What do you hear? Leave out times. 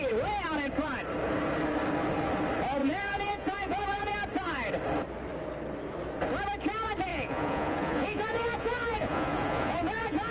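Two-stroke motocross bikes racing, their engines revving up and down in repeated bursts of rising and falling pitch over a steady background din.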